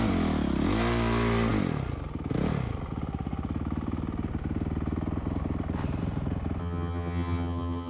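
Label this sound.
dirt bike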